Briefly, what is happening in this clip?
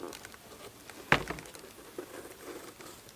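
Knife paring the thick, firm stem of a large black bolete: soft shaving scrapes.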